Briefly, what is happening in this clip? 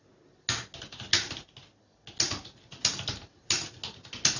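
Fast typing on an external computer keyboard: rapid runs of key clicks with short pauses between them, at about 60 words a minute during a timed typing test.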